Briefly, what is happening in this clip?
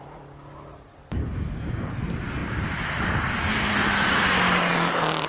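Rally cars, among them Renault 5s, passing one at a time at speed on a special stage, engines at high revs. Three passes: each engine note swells.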